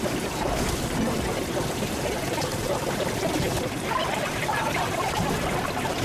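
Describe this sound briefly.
Kitchen tap running into a stainless-steel sink as metal utensils and a bowl are rinsed under the stream, with a few sharp clinks now and then.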